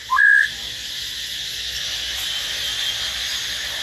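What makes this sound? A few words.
songbird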